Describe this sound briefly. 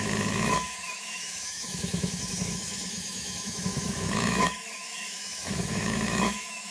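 DeWalt cordless drill spinning a brush attachment against the rusty metal hub of a washing-machine tub, scrubbing off rust.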